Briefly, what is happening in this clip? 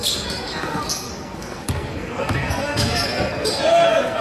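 A basketball being dribbled and bouncing on a gym's hardwood court, with players' and spectators' voices echoing in the large hall.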